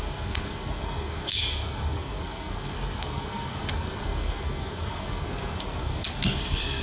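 Steady low background rumble with a few small, sharp clicks scattered through it, the sharpest about a second in, and a brief rustle near the end.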